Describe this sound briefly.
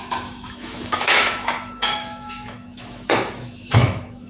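Metal spoon scraping and knocking against a steel karahi and small bowls while thick halwa is scooped and served.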